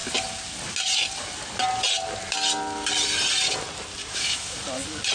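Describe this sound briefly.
Steel skimmer ladle scraping and clanking against a large iron kadai as diced vegetables are stir-fried, with a steady sizzle underneath.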